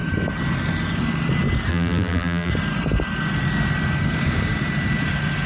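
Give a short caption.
Farm tractor diesel engine running steadily.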